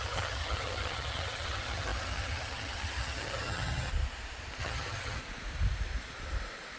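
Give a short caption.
Steady rush of falling water from waterfalls cascading down the cliffs.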